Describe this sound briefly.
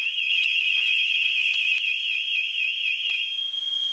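Firefighter's PASS distress alarm sounding a loud, fast high-pitched warble alongside a steady high tone. It is the signal of a downed, motionless firefighter.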